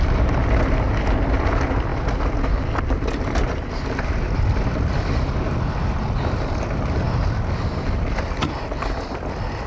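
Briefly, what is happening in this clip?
Mountain bike ridden fast over a sandy, rooty dirt track: wind buffeting the mounted camera's microphone and the tyres rumbling over the ground, with scattered sharp rattles and knocks of the bike over bumps.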